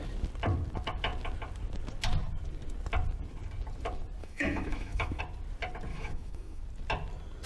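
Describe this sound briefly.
Socket ratchet clicking in short runs while loosening the hold-down bolt of a transmission speed sensor, with several sharp clinks of metal tools against the housing.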